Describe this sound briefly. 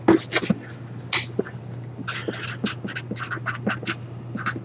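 Marker pen writing on a cardboard box lid.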